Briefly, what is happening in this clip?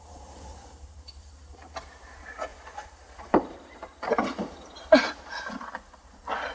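Irregular knocks, taps and scrapes on wood in a small room.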